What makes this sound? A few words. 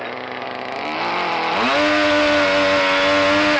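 chainsaw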